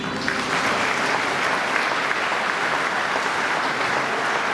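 Audience applause, breaking out suddenly and then holding steady.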